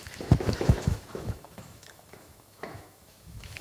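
A few quick footsteps on a hard floor, loudest about half a second to a second in, then a couple of faint scuffs.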